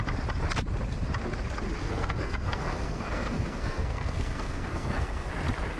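Mountain bike descending a dry dirt trail at race speed: wind buffeting the action camera's microphone over the rumble of tyres on loose dirt, with many small knocks and rattles from the bike over bumps and a sharper knock about half a second in.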